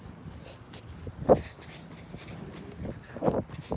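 A dog barking: one sharp bark about one and a half seconds in, then a few shorter ones near the end.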